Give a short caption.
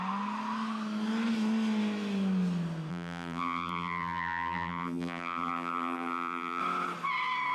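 Rally car engines revving hard at full throttle, the pitch climbing through each gear and dropping at every shift and lift.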